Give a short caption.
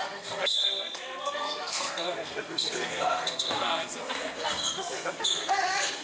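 Basketball bouncing on a hardwood gym floor during play, several sharp bounces ringing in the large hall, over steady talk from spectators.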